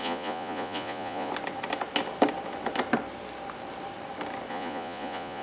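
Indian ringneck parakeet's beak pecking and nibbling at the plastic spout of a coffee machine: a quick, irregular run of small clicks and taps through the first half, thinning to a few scattered clicks after.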